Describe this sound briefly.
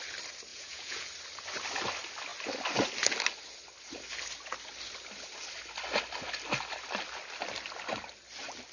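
Hunting dogs splashing through a shallow muddy creek and pushing through tall grass and reeds.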